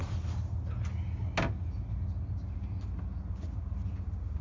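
Steady low rumble with one sharp knock about one and a half seconds in, and a few faint clicks after it.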